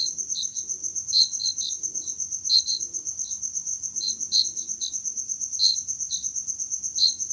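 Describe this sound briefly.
Crickets chirping.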